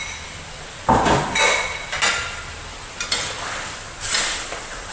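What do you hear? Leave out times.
A metal spatula clinking and scraping against a stainless steel wok while food is stirred, with about eight separate strikes that leave the wok ringing briefly.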